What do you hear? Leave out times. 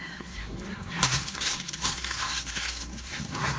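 A small dog whining a few times, in short calls.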